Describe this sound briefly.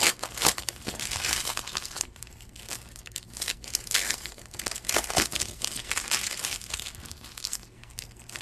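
Foil trading-card pack wrappers being torn open and crinkled by hand, an irregular rustling and crackling that comes and goes again and again.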